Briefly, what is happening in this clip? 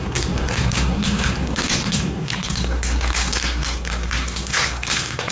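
Plastic wrapper of a small pack of cream sandwich biscuits crinkling and crackling as it is torn open by hand.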